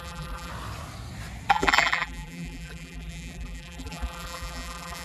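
A short clatter of metal cookware clinking against metal, such as the aluminium wok's lid or a utensil knocking the pan, lasting about half a second about one and a half seconds in. The rest is a low, steady background.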